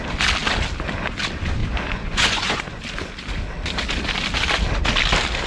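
Mountain bike riding fast down a muddy, rooty trail: tyres running over mud and roots, with repeated knocks and rattles from the bike over bumps. Wind rumbles on the helmet camera's microphone throughout.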